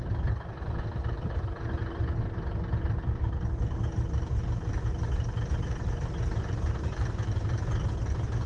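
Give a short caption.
Vintage tractor engines idling.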